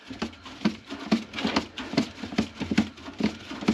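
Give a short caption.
Brass kitchen-sink P-trap being taken apart with pliers: irregular metal knocks, clinks and scrapes against the brass pipe and nuts, with water from the grease-clogged drain running into a bucket.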